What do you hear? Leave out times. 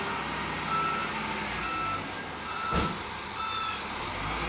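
SDLG wheel loader's diesel engine running while its reversing alarm sounds a steady, even string of beeps.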